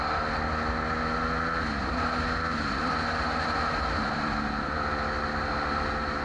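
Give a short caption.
Dirt bike engine running under way at a steady cruising pace.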